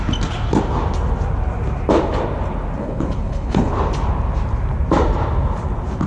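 Tennis ball being hit back and forth in a rally, racket strikes as sharp pops about every one and a half seconds, each echoing in the large air-supported dome.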